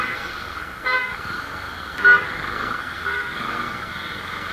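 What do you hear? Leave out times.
Bajaj Pulsar NS motorcycle's single-cylinder engine running as the bike rides along a street.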